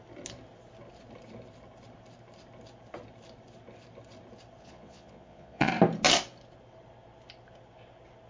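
A screwdriver and small metal parts clicking faintly while the motor housing screws of a 1970 Fisher 501 turntable are worked loose. Two sharp metallic clinks come close together about five and a half seconds in.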